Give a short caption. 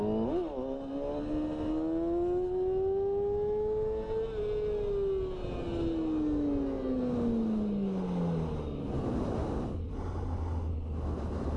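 Motorcycle engine accelerating.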